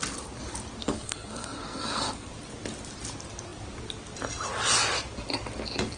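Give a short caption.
Close-up eating sounds of someone chewing and biting on goat trotters (mutton paya) with rice and gravy: irregular mouth smacks and occasional crunches, with a few louder bursts of them along the way.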